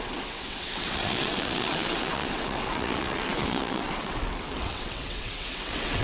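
Small waves washing onto a shingle beach, with wind buffeting the microphone as a low rumble.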